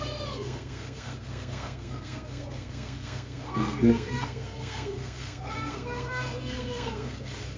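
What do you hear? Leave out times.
Intermittent voices speaking in short snatches, over a wet cloth being rubbed on a painted wall and water sloshing as the cloth is rinsed in a bowl of water.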